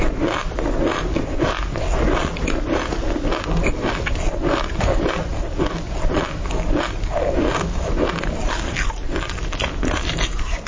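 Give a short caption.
Close-miked chewing of a mouthful of dry black sesame seeds: a dense, fast crackle of tiny crunches throughout, with a plastic spoon scraping through the seeds in a metal tray at times.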